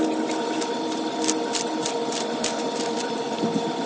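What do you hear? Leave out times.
Sulcata tortoise biting and crunching romaine lettuce: quick, irregular crisp clicks over a steady mechanical hum.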